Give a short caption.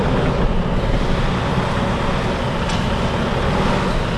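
Bobcat 770 compact track loader's diesel engine idling steadily.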